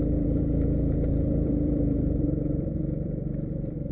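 Skoda Rapid's engine and exhaust running as the car drives slowly, heard from under the rear bumper: a steady low drone whose strongest tone fades about three seconds in, the sound easing slightly.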